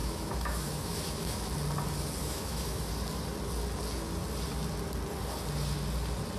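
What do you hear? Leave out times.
Fried rice sizzling on a hot griddle plate as it is stirred and flipped with wooden spatulas: a steady sizzle with a few light scrapes and taps, over a low hum.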